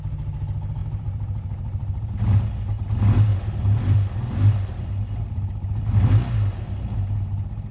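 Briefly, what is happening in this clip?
1992 BMW R80GS's air-cooled flat-twin boxer engine idling steadily.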